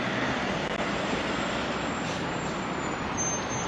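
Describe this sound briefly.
Steady road traffic noise from cars on the surrounding roads: a continuous wash of sound with no single vehicle standing out.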